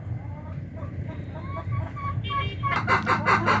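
Domestic hens clucking: faint short calls at first, then about three seconds in a loud, fast run of clucks, several a second.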